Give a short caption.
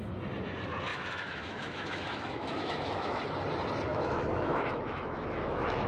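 Aermacchi MB-339 jet trainer flying a low pass.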